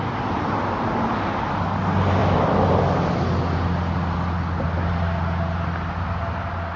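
Road vehicle noise: a steady low engine hum throughout, with a passing vehicle swelling loudest about two to three seconds in and then fading.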